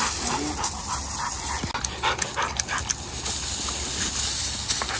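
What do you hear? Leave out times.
Hunting dog panting in quick, repeated breaths, tongue out and hot from working the field on a very hot day.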